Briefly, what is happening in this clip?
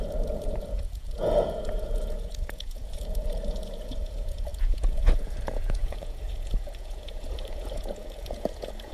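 Muffled underwater audio from a submerged action camera.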